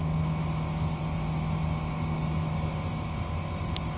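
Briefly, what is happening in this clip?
A steady mechanical hum made of several held tones.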